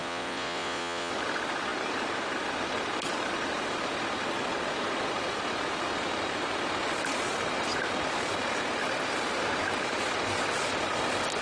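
Land Rover Discovery 3 crawling slowly down a steep sandy slope, its engine running low and steady, growing slightly louder as it comes closer. A single sharp click sounds about three seconds in.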